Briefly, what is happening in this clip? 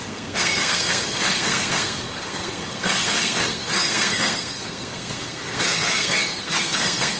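Freight car wheels banging over a railroad diamond crossing as a long train rolls through.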